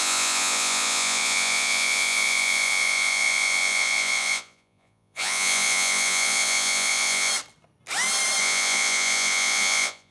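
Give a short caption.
Yasuka YID318 cordless brushless drill in low speed, boring a 19 mm auger bit into mahogany.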